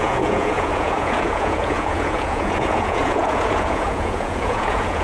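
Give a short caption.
Calm sea water washing and lapping against shore rocks.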